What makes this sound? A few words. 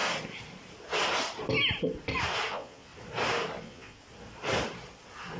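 lion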